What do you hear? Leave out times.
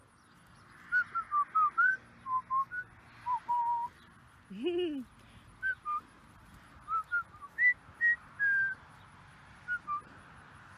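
Whistling: a long string of short, high whistled notes and little glides at an uneven pace.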